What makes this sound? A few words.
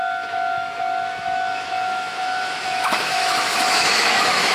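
train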